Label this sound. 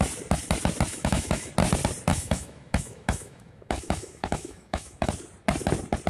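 fireworks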